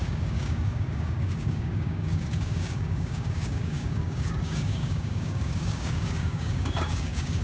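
Steady low rumble of street traffic, with plastic bags crinkling and rustling as they are handled.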